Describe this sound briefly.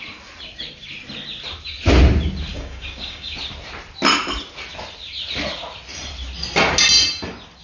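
Chickens clucking: many short, high calls repeating throughout.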